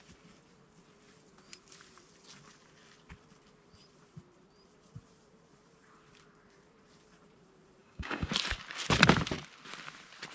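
A flying insect's faint, steady whining hum that wavers slightly in pitch. About eight and a half seconds in, loud crunching and rustling footsteps come up close through dry brush and twigs.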